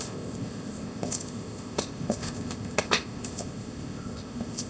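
Metal spoon clinking and scraping against a bowl while stirring chopped mango with chilli powder and oil for pickle. The clicks come irregularly, with a louder pair about three seconds in.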